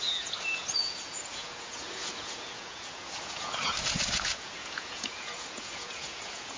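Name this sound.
horse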